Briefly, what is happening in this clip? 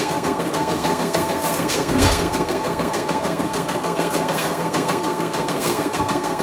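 CNY computerized embroidery machine stitching a design, its needle running at a steady fast rate under a constant motor hum.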